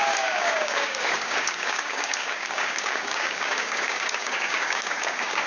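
Audience applauding, a steady patter of many hands clapping, with one voice calling out and falling in pitch about the first second in.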